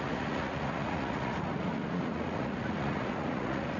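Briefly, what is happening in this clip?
Heavy diesel mining machinery running steadily: a large LiuGong hydraulic excavator working as it digs rock beside a mining dump truck.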